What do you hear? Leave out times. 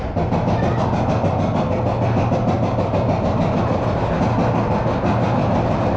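Vekoma mine train roller coaster running along its steel track.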